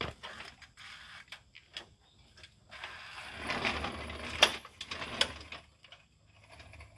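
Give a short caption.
Scattered metallic clicks and clatter from work with a long metal bar.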